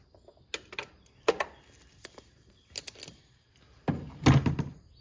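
Metal hand tools clicking and knocking as a socket and wrench are worked and lifted off an oil filter housing cap, with a louder clunk about four seconds in.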